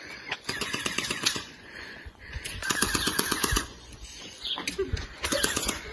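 Automatic BB gun firing in three rapid bursts of about a second each: one early on, one in the middle and one near the end.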